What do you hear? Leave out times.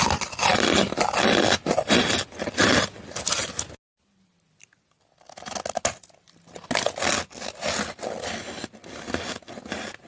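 Hard frozen coloured ice being bitten and chewed, a dense run of sharp, crackling crunches.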